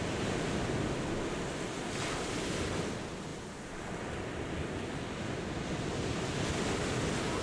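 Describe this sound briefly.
Ocean surf breaking and washing ashore: a steady rushing wash that swells and eases with the waves.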